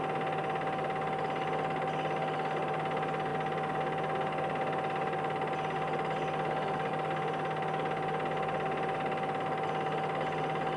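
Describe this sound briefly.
Film projector running: a steady mechanical whirr with a constant whine over a low hum.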